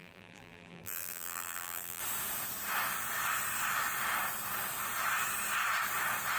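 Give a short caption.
Gravity-feed airbrush spraying.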